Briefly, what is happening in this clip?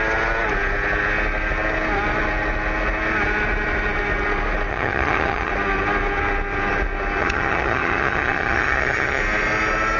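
2008 Yamaha R6's 600 cc inline-four engine running hard at high revs. Its pitch climbs through the gears with short dips at each upshift, holds high along a straight.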